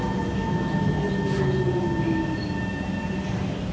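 Kawasaki C151 metro train slowing along a station platform, heard from inside the car: a steady running rumble with a whine that falls in pitch as the train brakes.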